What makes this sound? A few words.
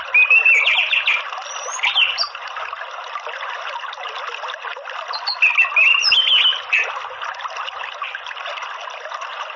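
thrush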